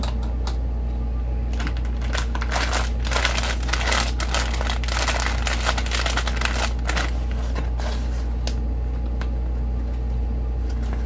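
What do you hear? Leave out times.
Craft-kit packaging and small tools being handled at close range.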